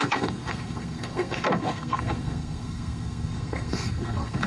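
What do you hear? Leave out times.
A steady low hum with a few sharp clicks and knocks, from parts being handled while a truck's front end is taken apart to reach a headlight.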